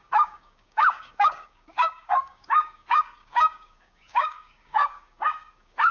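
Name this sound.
dog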